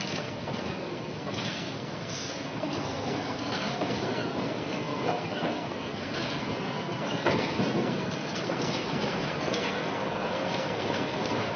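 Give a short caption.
Freight train hopper wagons rolling slowly through sidings, wheels clicking and clanking over the track, with a faint squeal from the wheels now and then.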